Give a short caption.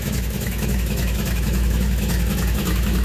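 The 1932 Ford roadster's built GM 400 V8 idling steadily.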